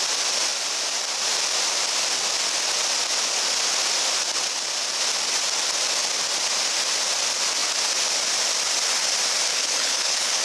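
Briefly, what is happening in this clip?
Waterfall cascading over tiered rock steps: a steady, loud rush of falling water.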